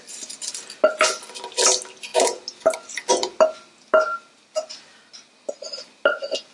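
A wooden spatula scraping thick cream soup out of a stainless steel saucepan into a stockpot: a string of short, irregular scrapes and soft plops. Some strokes carry a brief metallic ring from the pan.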